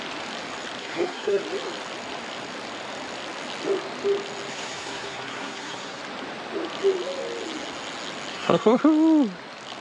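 Creek water running steadily. Over it come short low hooting calls in pairs every few seconds, and a louder call with a falling pitch about eight and a half seconds in.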